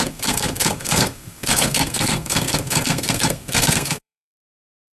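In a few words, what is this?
typewriter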